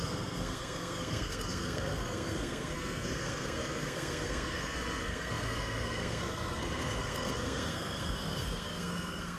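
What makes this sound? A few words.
motorcycle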